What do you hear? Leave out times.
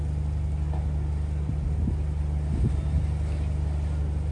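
A steady low engine drone, unchanging throughout.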